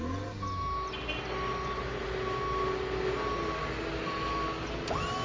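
A truck's reversing alarm beeping about once a second over the truck's engine running, as the truck backs into position.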